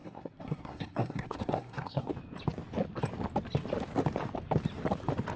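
A horse's hooves clip-clopping as it walks, a continuous run of clops.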